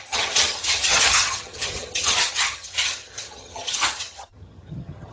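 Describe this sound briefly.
Wire playpen rattling and clattering in quick, irregular strikes as a French bulldog scrambles over the top of its gate and drops inside.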